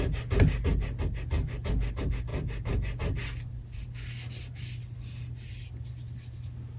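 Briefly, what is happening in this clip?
Hand sanding of a wood-filler patch on painted door trim with a small abrasive pad.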